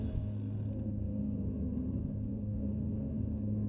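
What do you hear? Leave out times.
Steady low rumble of a tyre rolling over asphalt, with wind noise on the camera microphone.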